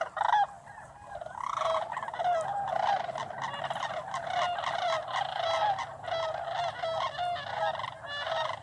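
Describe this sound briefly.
A chorus of many birds calling at once, wild turkeys and sandhill cranes together, the calls overlapping in a continuous jumble.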